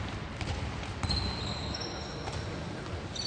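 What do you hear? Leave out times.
Basketball game on a wooden gym court: a ball bouncing repeatedly, short high sneaker squeaks, and players' voices calling out in the hall.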